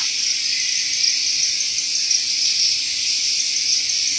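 Steady, high-pitched insect chorus of crickets droning on without a break, with a faint steady low hum beneath it.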